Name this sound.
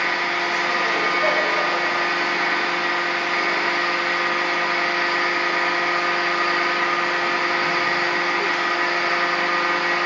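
factory machinery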